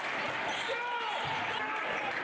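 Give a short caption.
Basketball being dribbled on a gym's hardwood court, with players and coaches calling out in the echoing gym.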